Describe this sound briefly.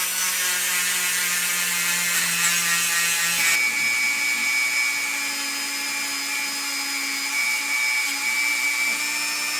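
Handheld rotary tool running steadily with a small buffing wheel, polishing zinc-plated diecast metal with metal polish.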